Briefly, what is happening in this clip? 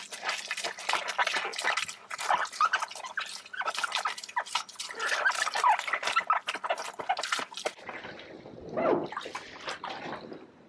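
Bare feet treading grapes in a plastic tub: irregular wet squelching, squishing and sloshing of crushed grapes, juice and stems.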